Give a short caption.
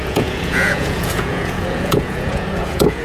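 Heavy curved fish-cutting knife chopping through an emperor fish into a wooden table, three sharp strikes.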